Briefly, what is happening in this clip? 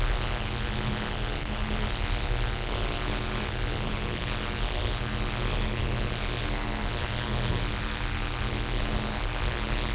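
Steady electrical buzzing hum with hiss, unchanging throughout.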